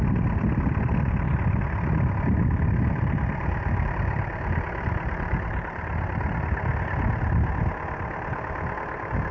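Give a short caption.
Bukh tractor engine running steadily as it pulls a Fiona seed drill while sowing.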